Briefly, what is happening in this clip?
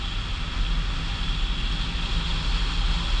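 Motorcycle engine running steadily while climbing a mountain road, under heavy wind rush on the camera; the wind noise swells and eases a few times.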